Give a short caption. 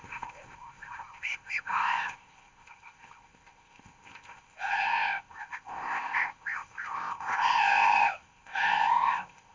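Ducks calling loudly in a run of harsh, honk-like quacks.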